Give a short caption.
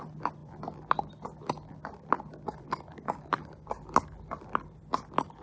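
Hooves of a thoroughbred horse striking a wet tarmac road at a walk.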